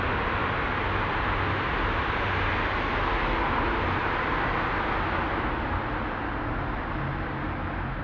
velbert, langenberg, dr.hans karl glinz str, autotunnel
stereo okm aufnahme in autotunnel, morgens
soundmap nrw: social ambiences/ listen to the people - in & outdoor nearfield recordings